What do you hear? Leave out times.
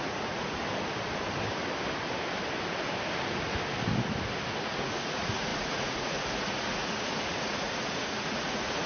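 River rapids rushing through a narrow rock gorge: a steady, even roar of white water, with a few faint low bumps now and then.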